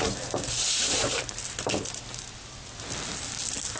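Thin metal bangles clinking on a moving wrist while an oracle card is slid into place on a cloth-covered table: a few light clinks and taps in the first two seconds, with a soft sliding hiss.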